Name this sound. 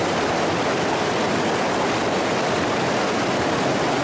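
river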